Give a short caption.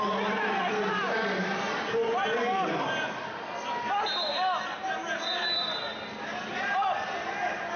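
Many overlapping voices of spectators and coaches echoing in a large gym.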